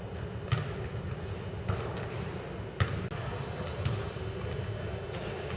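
Basketball bouncing on a hardwood gym floor: several separate, irregularly spaced bounces that echo in the large hall, over a steady background hiss of the gym. The sound breaks off briefly about halfway through.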